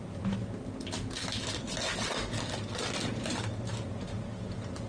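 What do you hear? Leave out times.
Trading-card pack wrappers from 2014 Panini Elite Extra Edition baseball packs crinkling and tearing as the packs are ripped open and the cards shuffled and stacked.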